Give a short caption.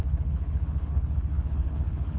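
Freight train of autorack cars rolling past close by.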